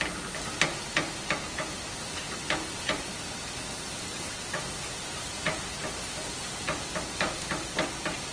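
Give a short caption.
Meat cooking in a frying pan, sizzling softly as the water it has released cooks off.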